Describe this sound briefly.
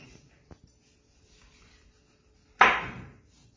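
Kitchen knife cutting the rind off a whole watermelon and knocking on the wooden cutting board.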